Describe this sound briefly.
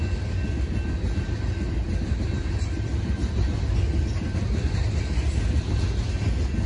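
Coal hopper cars of a long freight train rolling past: a steady low rumble of steel wheels on rail.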